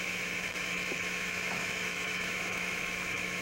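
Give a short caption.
Steady electrical hum and hiss with a few faint, short clicks of a plastic film canister being handled and cut with a razor blade.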